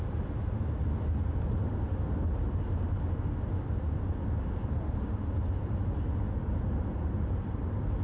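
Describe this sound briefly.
Steady low road rumble and engine hum inside a moving car's cabin.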